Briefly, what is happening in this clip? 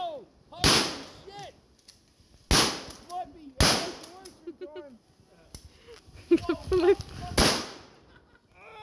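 12-gauge shotguns firing about ten loud shots at uneven intervals.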